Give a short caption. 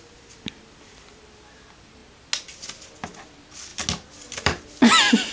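Green-cheeked conure moving on a hard shelf while it lunges at a hand.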